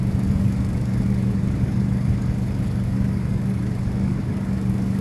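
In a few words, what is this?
engine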